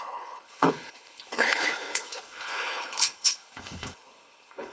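Handling noise from a handheld camera being moved: a string of short, sharp clicks and knocks with some rubbing between them.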